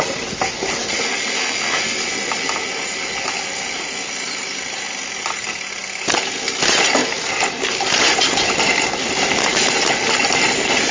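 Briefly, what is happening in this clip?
Bicycle being ridden, its parts rattling and knocking over bumps at irregular moments.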